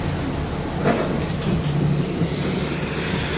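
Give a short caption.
City bus running, heard from inside the cabin: a steady low rumble of engine and road noise.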